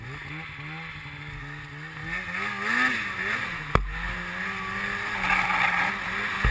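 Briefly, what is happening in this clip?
Snowmobile engine under way with the throttle worked on and off.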